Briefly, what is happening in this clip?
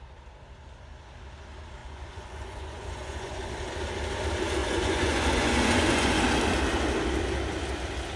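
Diesel locomotive passing at speed along the line.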